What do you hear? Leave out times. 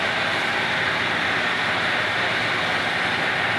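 Metal lathe running steadily with a steel shaft spinning in its chuck: a constant loud mechanical noise with a few faint steady tones.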